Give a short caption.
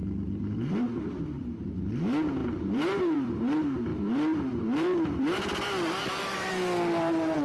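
A Porsche 911 race car's flat-six idles steadily.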